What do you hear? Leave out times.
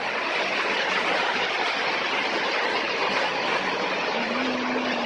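Shallow woodland stream rushing and splashing over mossy rocks and small cascades, a steady rush that grows gradually louder as the camera nears a small waterfall.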